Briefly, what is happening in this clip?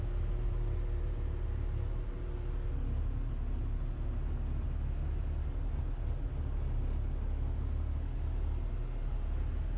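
Yard spotter truck's engine running steadily under way, a constant low rumble with a steady hum over it.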